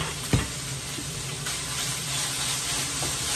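Corned beef, diced potatoes and onions sizzling steadily in a frying pan as a wooden spatula stirs. Two sharp knocks come within the first second.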